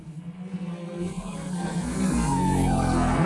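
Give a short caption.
Two rally cars go through a corner one after the other, at full racing speed. Each engine note rises and falls quickly as the driver lifts off and accelerates through the gears. Tyre noise can be heard as the cars slide across the loose surface.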